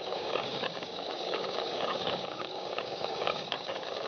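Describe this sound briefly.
A battery-powered Plarail toy train running on plastic track, heard up close from on board. Its small motor gives a steady high whine under constant rattling and frequent small clicks from the wheels and gears on the track.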